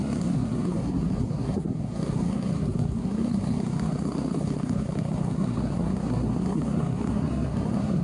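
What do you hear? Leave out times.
Small motor scooter's engine running steadily, heard from the seat.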